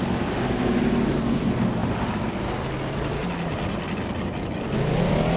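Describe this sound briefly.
Car engines running and revving.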